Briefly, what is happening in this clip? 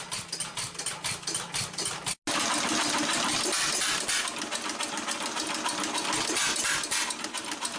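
1913 Stickney 1 3/4 HP hit-and-miss engine running, its valve gear and igniter clattering in a rapid, even rhythm.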